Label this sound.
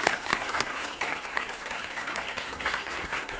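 applause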